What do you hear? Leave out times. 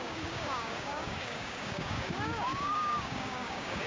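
Ocean surf washing against the rocks with a steady wash of wind, under scattered overlapping voices of people talking nearby.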